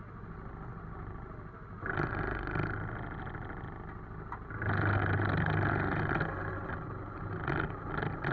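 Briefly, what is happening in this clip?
Miniature railway locomotive running on 7¼ inch gauge track, its wheels rumbling and clattering unevenly over the rails.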